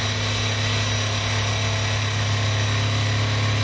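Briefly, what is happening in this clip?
Jigsaw cutting the hob opening in a wooden countertop with a vacuum running, over the steady low running of a 5000-watt diesel generator.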